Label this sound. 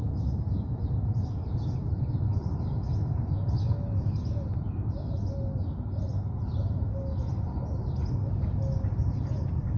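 birds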